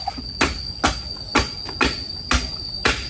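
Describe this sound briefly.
Knife chopping on a cutting board.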